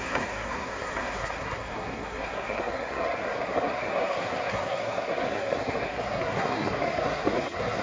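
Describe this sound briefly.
JCB tracked excavator's diesel engine running steadily under working load with a thin steady whine, and a few sharp metallic knocks as the bucket digs the mud.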